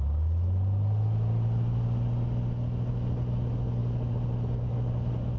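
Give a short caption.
Single-engine light aircraft's piston engine and propeller, heard from inside the cabin.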